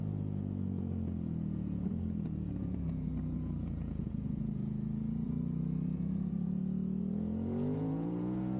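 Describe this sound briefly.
Aprilia RS660's 659 cc parallel-twin engine through a Mivv Delta Race exhaust, ridden along a winding road: the engine note climbs under throttle and falls away again several times as the bike accelerates out of bends and slows into the next.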